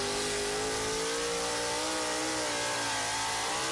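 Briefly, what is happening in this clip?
Hot-rod Oliver pulling tractor's engine at full throttle through open stacks while dragging a weight-transfer sled.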